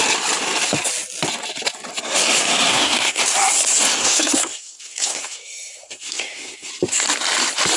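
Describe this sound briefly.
Hands handling packaging: crinkling and rustling of plastic wrap and cardboard as shrink-wrapped disc box sets are pulled from a shipping box.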